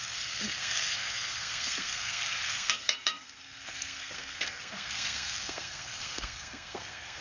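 Vegetables and kielbasa frying in a 12-inch Lodge cast iron skillet, sizzling steadily as they are stirred with a long spatula. A little past two and a half seconds in, a few quick sharp clicks of the spatula against the pan.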